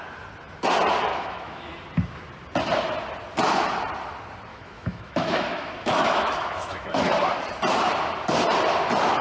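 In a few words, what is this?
padel ball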